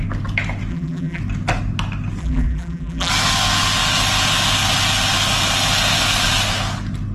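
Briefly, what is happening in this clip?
Small parts and screws clicking as they are handled.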